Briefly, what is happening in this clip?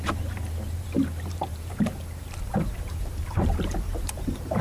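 Wind buffeting the microphone and water slapping against a small outrigger fishing boat on choppy water, with scattered light clicks and knocks.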